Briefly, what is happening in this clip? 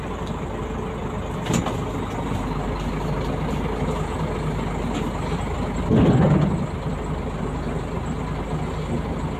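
Steady low rumble of a car's engine and tyres heard from inside the cabin while it drives slowly.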